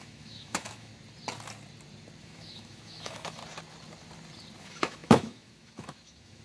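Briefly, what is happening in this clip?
Skateboard on a concrete sidewalk: a series of sharp, irregular clacks and knocks as the board's tail and wheels strike the pavement.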